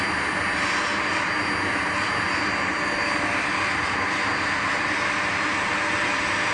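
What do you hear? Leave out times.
Canister vacuum cleaner running steadily: a constant rush of air under a high motor whine, its hose nozzle drawn over a dog's coat.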